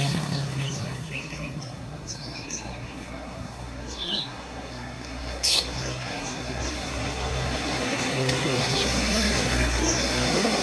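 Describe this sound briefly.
Many small caged birds chirping in short, high calls, scattered throughout, over a steady low hum.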